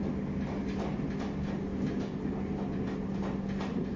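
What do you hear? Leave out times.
Local passenger train running at speed, heard from inside the carriage: a steady low hum under a constant rumble, with irregular clattering and knocking from the wheels and rattling fittings.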